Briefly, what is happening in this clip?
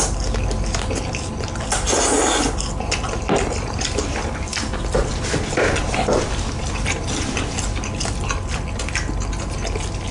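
Noodles slurped in four long sucks, with short sharp clicks of bites and chopsticks on bowls in between.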